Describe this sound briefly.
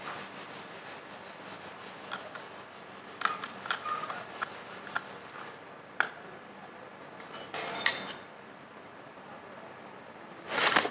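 Handling noise close to the phone's microphone.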